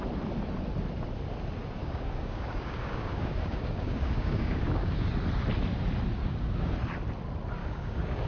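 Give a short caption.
Wind buffeting the microphone of a camera mounted on a hang glider in flight: a loud, steady rush, heaviest in the low end and flickering with gusts.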